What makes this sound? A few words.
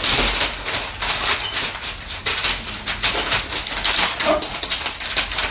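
dog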